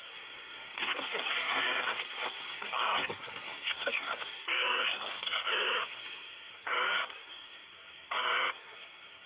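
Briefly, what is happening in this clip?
Barn owl calling inside its nest box.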